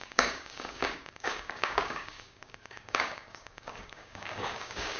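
Light rustling and small taps from a tiny doll sandal and other small toy pieces being handled, in scattered short bursts.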